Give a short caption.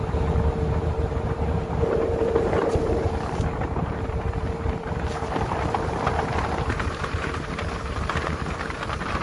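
Motorboat engine running steadily, a constant hum over a low rumble, with wind buffeting the microphone.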